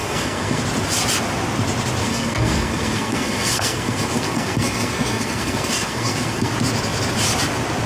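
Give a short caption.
Pen writing on paper: faint, steady scratching of the tip as words are handwritten.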